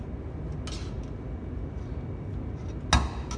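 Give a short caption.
Metal serving spoon scraping and clinking against a stainless steel pot as cooked biryani rice is mixed.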